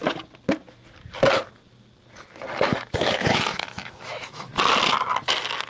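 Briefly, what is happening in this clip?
Rustling and crackling handling noise close to the microphone, in several loud bursts with short pauses between them.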